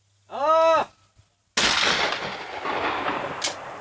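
A shooter's short shouted call for the clay, then about a second later a single shotgun shot that rings out and fades over about two seconds.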